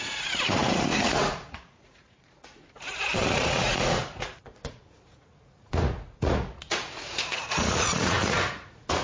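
Cordless impact driver driving pancake screws through a metal valley flashing pan, one screw after another. Each screw is a burst of rapid hammering lasting about a second. There are about five such bursts, the first starting with the motor spinning up.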